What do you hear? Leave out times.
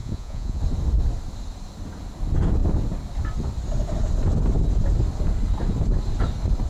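Replica Puffing Billy steam locomotive running slowly.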